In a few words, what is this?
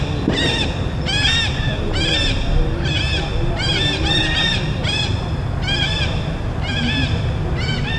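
animal calls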